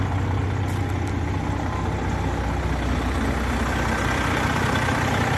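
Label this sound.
diesel truck engine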